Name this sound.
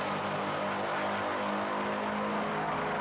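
race car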